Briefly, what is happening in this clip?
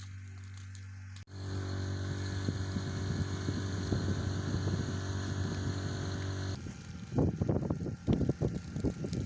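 Steady engine hum, typical of a fire truck's pump engine running to feed the hose.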